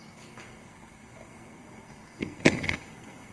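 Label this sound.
knock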